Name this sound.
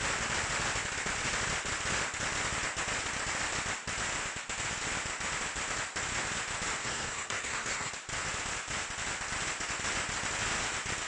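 firecrackers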